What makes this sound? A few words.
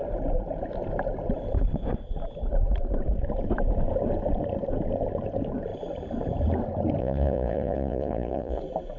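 scuba bubbles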